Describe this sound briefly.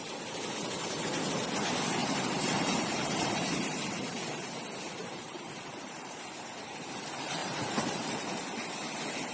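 Sea surf washing onto a beach.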